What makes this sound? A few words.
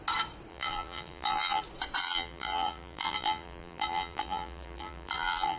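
spoon and pan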